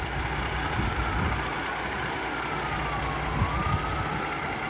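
Detroit Diesel 60 Series engine of a 2007 American LaFrance Eagle fire engine idling with a steady rumble. A siren tone slowly slides down in pitch and then back up over it, and a couple of low knocks come about three and a half seconds in.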